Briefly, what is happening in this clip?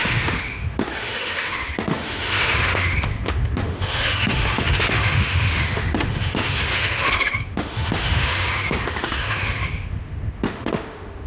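Daytime aerial fireworks. In the first part, repeated shell bursts come with falling hissy tails.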